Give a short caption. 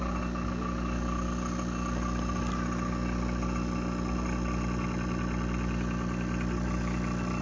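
De'Longhi Stilosa espresso machine's vibratory pump running with a steady hum while it pulls an espresso shot through the portafilter.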